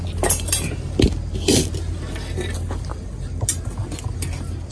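Dishes and utensils clinking and knocking: a few sharp clinks, with one louder knock a little over a second in, over a steady low hum.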